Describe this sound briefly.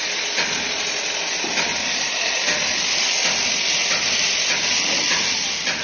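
Truck body workshop noise.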